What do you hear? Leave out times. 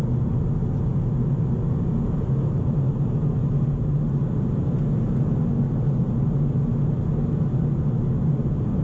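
Inside the cabin of a 2019 Kia Ceed GT with a standard, unmodified exhaust, cruising at a steady speed. Its 1.6-litre turbocharged four-cylinder drones evenly under tyre and road rumble, with no change in revs.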